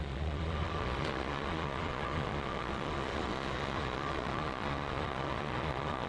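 Steady low rumble and hiss of outdoor ambience. A faint, steady high tone joins about half a second in, and a single faint click follows shortly after.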